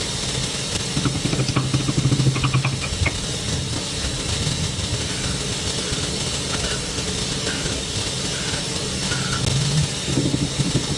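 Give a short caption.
Steady machine-shop background hiss and hum.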